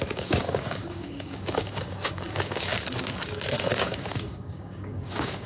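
Clear plastic sleeve pages of a trading-card binder crinkling and rustling as they are handled and turned, with scattered sharp clicks and taps.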